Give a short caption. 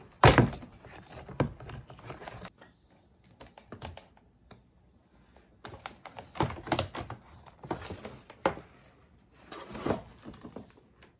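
Hard plastic knocks and clicks from a Toyota HiAce door trim panel being worked with a soldering iron and shifted about on a plywood bench; irregular.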